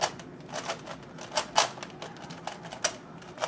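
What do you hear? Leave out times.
FII 3x3 speed cube, lubricated with shock oil, turned rapidly: quick runs of clicking plastic layer turns.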